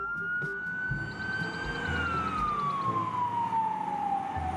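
Fire engine's wail siren: the tone rises for about two seconds, falls slowly for nearly three, then sweeps quickly back up near the end, over the truck's engine and road noise as it drives on an emergency run.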